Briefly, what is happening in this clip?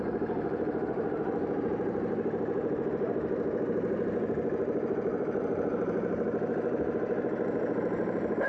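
Steady, fast-pulsing engine sound from RC scale model vehicles, running evenly throughout.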